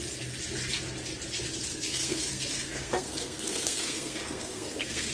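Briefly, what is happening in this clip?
Water running from a wall tap and splashing onto hands and a metal drain grate during washing. The splash shifts and dips now and then as hands, arms and face move in and out of the stream.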